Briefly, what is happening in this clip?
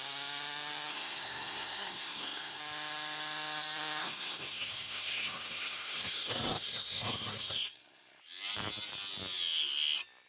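Battery-powered grass trimmer's electric motor whining at speed as its spinning cutting head saws into a thin woody sapling stem, the pitch dipping as it bites.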